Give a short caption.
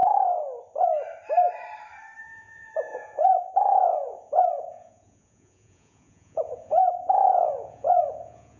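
Spotted dove cooing.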